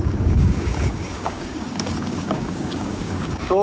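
Wind buffeting the microphone as a low rumble, strongest in the first second, with a few faint footsteps on a wooden boardwalk.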